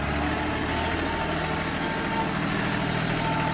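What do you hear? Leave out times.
Holder A55 tractor's diesel engine running steadily.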